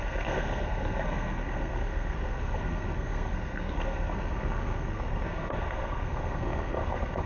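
Steady low rumble of a distant lake freighter's engines as it passes on the river, with one sharp click about five and a half seconds in.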